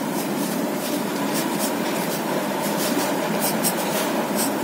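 Soft 10B graphite sketch pencil scratching on drawing paper in short shading strokes, faint at first and coming in quick repeated strokes in the second half.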